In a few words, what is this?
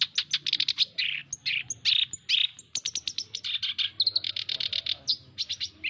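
reed warbler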